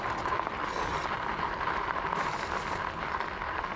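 Nakto Folding OX electric bike being ridden on a trail: steady rolling noise from the tyres and wind on the microphone, with a steady whine running underneath.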